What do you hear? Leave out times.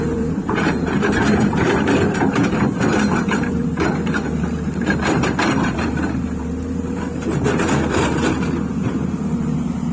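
Tata Hitachi 210 Super hydraulic excavator working: a steady diesel engine drone under frequent clatter and knocks as the steel bucket scrapes and drags rocks and mud.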